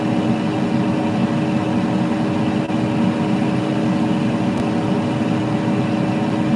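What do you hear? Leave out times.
Basket air fryer running: a steady whir from its fan with a low hum that holds two even tones, unbroken throughout.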